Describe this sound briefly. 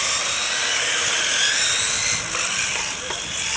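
Radio-controlled model cars racing, their motors whining in pitch that rises and falls as they speed up, slow for turns and pass by, several at once.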